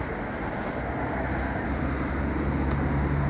Sloneczne lake, Szczecin, Poland
Sloneczne lake in the night.